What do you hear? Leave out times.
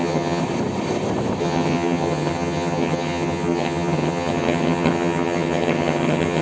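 Passenger express train running through a station without stopping, its coaches passing close by at speed: a steady, loud roar of steel wheels rolling on the rails with clickety-clack over the rail joints.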